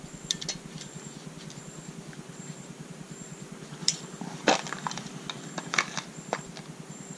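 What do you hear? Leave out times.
Light scattered clicks and clinks of hand tools and small bolts being handled on an aluminium engine block.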